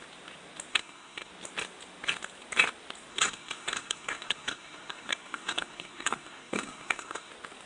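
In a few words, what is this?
cat chewing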